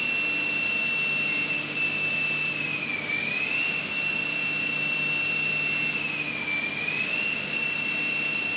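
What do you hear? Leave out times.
A high-speed motor running with a steady high whine.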